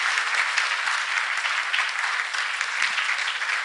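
A large audience applauding steadily, a dense patter of many hands clapping at once.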